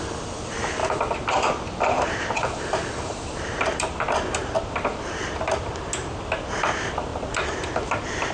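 An Allen key turning the small screws that fix a motorcycle GPS-mount crossbar: light, irregular clicks and ticks.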